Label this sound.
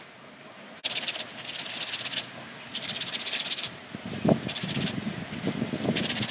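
cloth rubbing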